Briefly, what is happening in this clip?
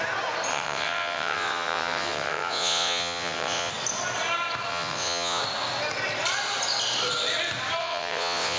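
Game sounds on a hardwood basketball court in a large gym: voices of players and onlookers echoing in the hall, with a basketball bouncing off the floor.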